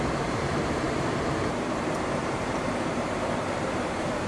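Steady rushing cabin noise on the flight deck of a Boeing 737-700 in flight, airflow and air-conditioning hiss with a faint low hum underneath, holding an even level.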